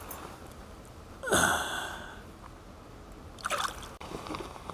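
Water splashing and sloshing as hands lower a rainbow trout into shallow water to release it: one louder splash about one and a half seconds in, then a smaller one near the end.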